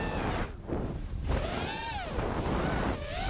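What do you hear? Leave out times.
FPV freestyle quadcopter's brushless motors and propellers whining, the pitch sweeping up and down as the throttle is punched and chopped.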